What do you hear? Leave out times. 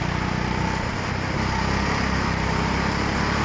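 Small petrol go-kart engine running loud and close, its note rising and falling as the kart speeds up and slows through the laps, with a few brief high squeals along the way.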